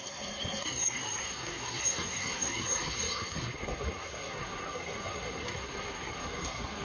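Metal lathe running while a tool bit faces the end of a spinning metal disc, with a steady machine rumble. A thin high-pitched whine from the cut lasts through the first half and stops suddenly about three and a half seconds in.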